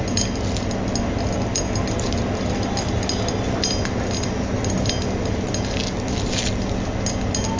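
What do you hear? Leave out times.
Pop Rocks popping candy crackling in a mouth: a scatter of small, sharp, irregular pops and clicks, like tiny firecrackers.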